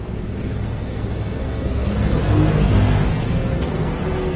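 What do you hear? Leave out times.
Steady road-traffic rumble.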